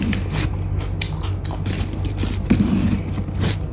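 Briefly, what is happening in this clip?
Close-miked eating of panipuri: chewing, with sharp crunches as the crisp hollow puri shells are bitten and broken.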